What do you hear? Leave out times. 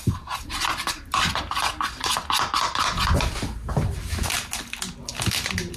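Metal fork whisking a thin liquid in a plastic bowl, its tines scraping and clicking rapidly against the plastic.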